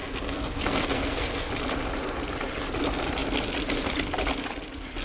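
Mountain bike rolling along a dirt trail: tyre noise on the loose surface and the bike rattling over bumps, with a steady faint hum underneath and a low rumble of wind on the camera microphone.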